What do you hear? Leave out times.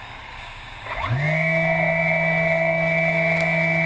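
A small model airplane's propeller motor drones at a steady pitch, heard from on board.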